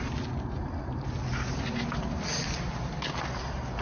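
A steady low hum with a few light ticks or steps.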